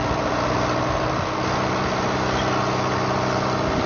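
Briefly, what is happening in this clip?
Allis-Chalmers WD's four-cylinder engine running steadily with the throttle up, driving the tractor's hydraulics as the round baler's tailgate is lowered through the new remote.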